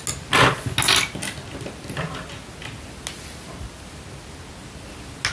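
Plastic Lego bricks clicking and clattering as they are handled and pressed together, with a loud cluster of clicks about half a second in and two light clicks near the end.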